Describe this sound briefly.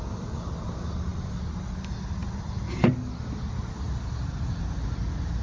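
Steady rumble of distant road traffic outdoors.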